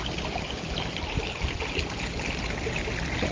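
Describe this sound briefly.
Water trickling and splashing steadily from a tiered garden fountain.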